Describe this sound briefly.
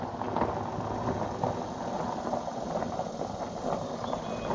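2018 Club Car Precedent 48-volt electric golf cart driving over a gravel driveway, its tyres crunching steadily on the loose stones, running under power on a newly fitted MCOR-4 motor controller.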